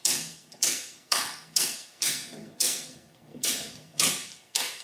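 Branch circuit breakers in a home breaker panel being snapped on one after another: about ten sharp clicks, roughly two a second, each fading quickly.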